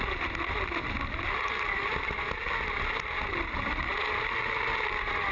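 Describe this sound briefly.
Carcross buggy's engine running hard at racing speed, heard from on board, its pitch dropping and climbing back several times as the throttle comes off and goes on again through corners, over a steady rush of wind and track noise.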